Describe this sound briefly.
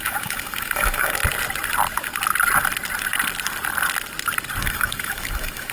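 Underwater sound: a steady muffled hum with many small clicks and ticks throughout, and a few low thuds.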